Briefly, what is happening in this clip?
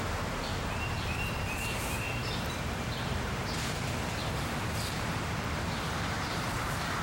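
Outdoor ambience picked up by a camera microphone: a steady hiss and low rumble.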